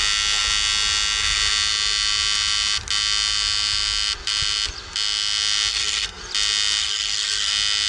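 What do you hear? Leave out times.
Battery-powered electrofishing backpack unit buzzing steadily while its current is switched into the water through the pole.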